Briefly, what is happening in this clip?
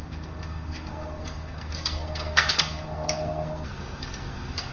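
Scattered small metal clicks and taps of a hex key turning a bolt on a motorcycle's engine cover and of hands handling the metal parts, over a steady low hum.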